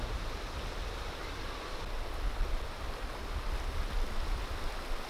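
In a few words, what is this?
river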